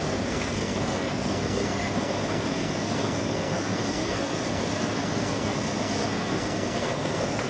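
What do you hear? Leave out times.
Steady clattering run of factory machinery at constant loudness, with no pauses.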